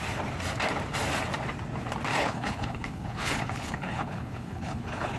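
Irregular rustling and crunching handling sounds, a sharp burst every second or so, over a steady low rumble.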